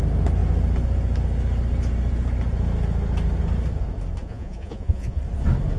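VW T2 bay-window Kombi's air-cooled flat-four engine running as the van drives slowly, heard from inside the cab. The engine note dips about four seconds in and picks up in pitch near the end, with a few faint clicks along the way.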